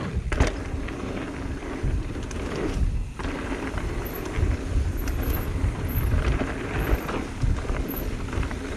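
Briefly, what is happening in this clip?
Mountain bike ridden fast down a dirt singletrack: tyres rolling over dirt and gravel, the bike rattling, and wind rumbling on the camera microphone.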